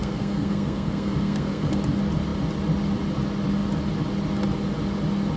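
Steady low hum of a running fan, with a constant low tone and a few very faint ticks over it.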